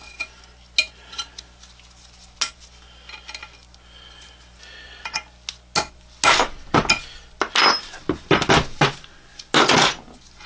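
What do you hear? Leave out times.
Small steel parts of an Enco turret tailstock's lever mechanism clinking and knocking against its metal casting as they are worked loose by hand. Scattered light clicks.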